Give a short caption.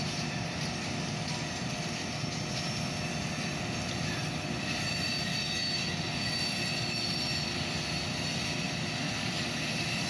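Covered hopper cars rolling slowly, their steel wheels squealing in several steady high tones over a low rumble.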